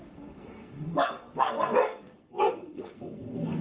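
A dog barking, a few loud barks in quick succession between about one and three seconds in.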